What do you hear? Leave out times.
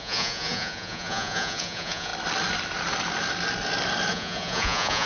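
Axial SCX10 III Gladiator RC crawler driving over rock and dry leaves: its electric motor and drivetrain whirring as the tyres crunch and scrape.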